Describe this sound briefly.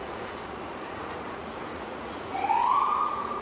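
NYC Subway R188 train running out along the elevated tracks with a steady rumble.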